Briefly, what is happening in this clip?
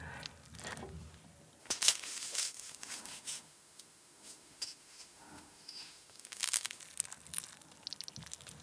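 A long knife scraping melted raclette cheese off a half wheel onto food, over and over.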